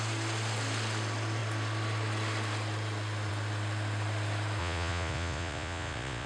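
Motorboat engine running steadily as a low hum, under an even rush of water and wind.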